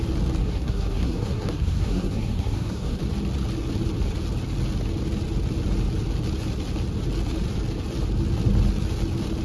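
Steady cabin road noise from a Ford Mustang Mach-E, an electric car with no engine sound, cruising at about 70 mph on a wet highway: a low, even rumble of tyres running over water-covered pavement.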